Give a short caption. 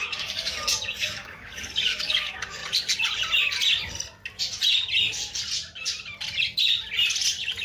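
Budgerigars chattering and warbling without pause, a rapid run of chirps and squawks.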